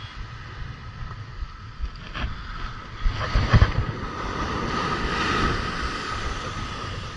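Surf washing up the beach and wind buffeting the microphone, with a loud rush a little past the middle. A spinning reel is cranked in the second half.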